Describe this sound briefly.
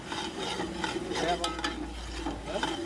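Long metal ladle scraping and stirring thick, frying biryani masala in a large aluminium pot, with repeated small scrapes against the pot and a light sizzle underneath as the masala is fried down.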